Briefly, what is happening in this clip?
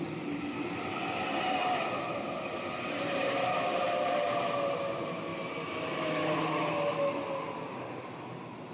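Waratah double-deck electric train pulling into the platform and slowing, with a rising rumble as it comes alongside. Its electric drive whines in several falling tones as it brakes.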